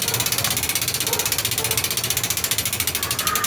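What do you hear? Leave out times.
Mountain bike rear wheel coasting freely.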